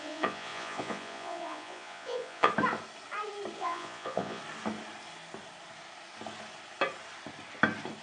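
Chicken pieces sizzling in oil and onion-tomato masala while being stirred and fried in a pot, with the spoon knocking and scraping against the pot several times.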